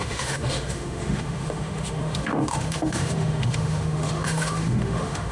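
Scattered clicks and clinks of tableware during a meal, the loudest a little under two and a half seconds in, over a steady low rumble.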